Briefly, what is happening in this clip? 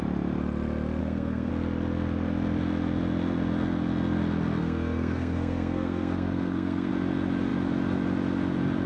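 Rusi Korak 110 motorcycle engine running under way, picked up by an action camera riding on the bike.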